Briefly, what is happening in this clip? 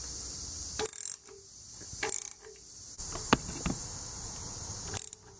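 Ratchet wrench clicking in short bursts while a rocker arm bolt is snugged down, pushing the pushrod into a hydraulic lifter to compress its plunger and set preload.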